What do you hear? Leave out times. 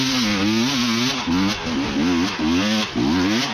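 Enduro motorcycle engine revving hard in repeated bursts of throttle, its pitch rising and falling with each burst and dipping briefly between them, as it claws up a steep slope of loose leaves.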